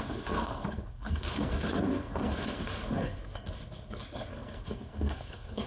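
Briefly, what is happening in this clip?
Irregular taps, knocks and rustles, like small objects being handled and moved.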